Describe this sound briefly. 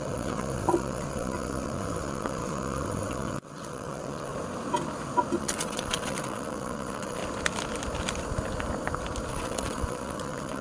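Motorcycle running on the move, a steady engine and wind or road noise with scattered sharp ticks.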